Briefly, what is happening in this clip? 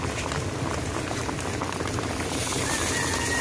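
Light rain falling steadily, a fine haze of many small ticks.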